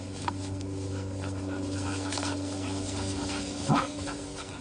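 Dogs panting and whimpering, with one short, loud whine about four seconds in.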